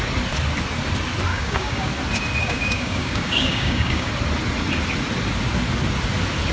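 Steady low outdoor rumble of background noise, with a couple of faint short high tones about two and three and a half seconds in.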